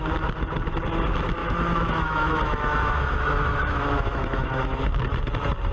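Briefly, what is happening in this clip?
Onboard sound of a racing kart's engine at full race pace, its pitch climbing on the straights and dropping off into the corners, over and over through a lap.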